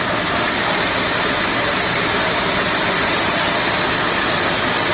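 Cast film extrusion line running: a steady machine noise at an even level, with faint thin high tones through it.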